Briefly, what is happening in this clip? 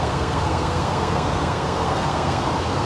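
Steady low hum over even background noise, unchanging throughout.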